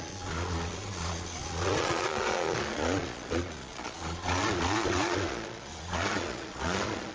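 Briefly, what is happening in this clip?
Monster truck engine revved hard again and again.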